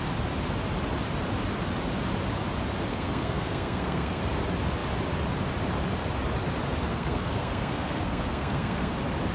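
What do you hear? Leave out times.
Montmorency Falls, a large waterfall, rushing with a steady, even noise.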